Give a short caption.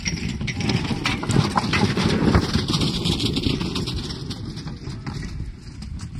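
Percheron–Standardbred cross draft horse moving over snow while dragging a wooden logging sled.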